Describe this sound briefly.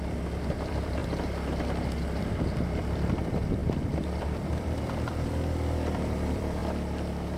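An engine running steadily, a continuous low hum with rushing noise over it.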